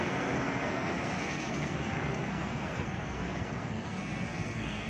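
Steady rumble of heavy vehicle engines running, with a dense hiss over it and no distinct knocks or revs.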